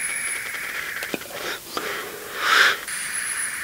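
Mostly near silence while someone draws on an e-cigarette, with faint airflow and one short, soft breathy inhale near three seconds in.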